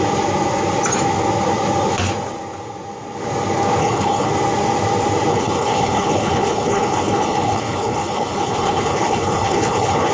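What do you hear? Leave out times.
Hand work on a John Deere B connecting rod clamped in a Babbitt pouring jig: light metal rubbing and small clicks over a steady workshop hum.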